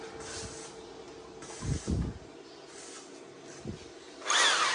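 Electric hammer drill revving up and down twice near the end as its bit is put to a plaster-over-masonry wall to drill a hole. A few low thumps come before it.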